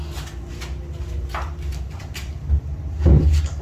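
Light handling knocks, then one heavy low thud about three seconds in: the lead-acid car battery just lifted out of the sound system being set down.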